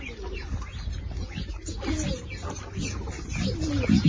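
Several birds calling over one another: short, low, gliding cooing calls mixed with higher chirps.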